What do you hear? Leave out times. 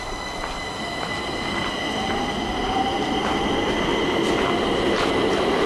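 Stockholm metro train heard from inside the car: rolling noise with a high, steady squeal of several tones from the wheels on the rails.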